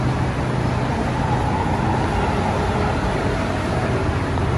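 City street ambience at night: a steady wash of distant road traffic with no single event standing out.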